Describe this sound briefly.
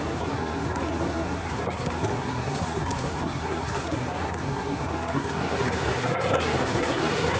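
David Brown 50 crawler's diesel engine running steadily under load while pulling a four-furrow plough.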